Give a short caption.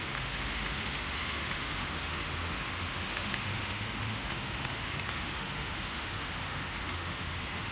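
Steady hiss of rain, with an unsteady low rumble underneath.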